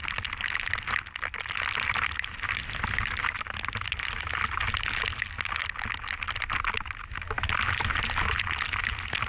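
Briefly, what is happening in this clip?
Heavy rain striking a GoPro camera housing as a dense, steady crackle of drops, over a low rumble of wind and wheels rolling fast on wet asphalt.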